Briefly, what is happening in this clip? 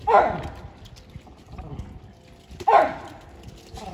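Sheep (ewes) bleating in a crowded pen.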